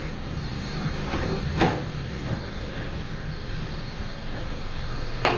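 A steady low rumble with two short knocks a little after a second in, the second one louder.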